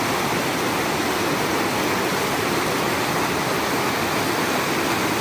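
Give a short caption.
Rocky mountain stream rushing over boulders in small white-water cascades, a steady, unbroken rush of water.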